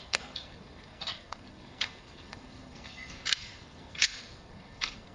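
A series of about eight sharp, irregularly spaced clacks from a ceremonial rifle drill. The sentinel's white-gloved hands slap and move his wooden-stocked rifle during the guard-change rifle inspection.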